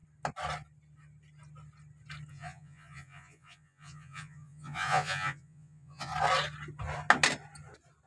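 Steel slotted spoon stirring thick gravy in a pan, scraping and knocking against the pan in short strokes, the loudest about four and a half to seven seconds in, over a faint steady hum.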